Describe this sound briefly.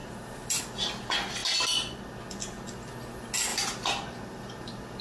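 Short, irregular clicks and clinks of someone eating blue crab: shell pieces and utensils knocking against a plate, about a dozen scattered through the stretch.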